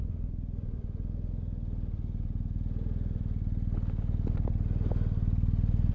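Motorcycle engine running at low revs, steadily growing louder, with a few faint clicks around the middle.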